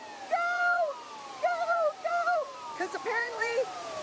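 Flood warning siren sounding a repeated falling wail, a new fall starting about every second, the signal to get clear of the rising river. Shouting voices come in over it.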